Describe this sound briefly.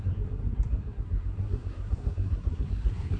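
Wind buffeting the microphone on a boat under way: a loud, uneven low rumble.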